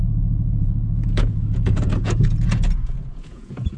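Pickup truck's cab on a sandy dirt road: a steady low engine and tyre rumble with a run of sharp rattles and knocks, the rumble falling away near the end.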